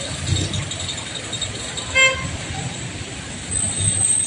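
Street traffic: cars and jeepneys driving past with a steady engine and tyre rumble. A short vehicle horn toot sounds about two seconds in, and a thin high whine comes in near the end.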